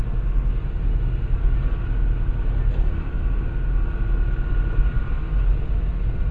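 Engine of a rail-mounted tie-handling machine running as a steady low rumble while its hydraulic boom and grapple move a railroad tie, with a faint tick about three seconds in.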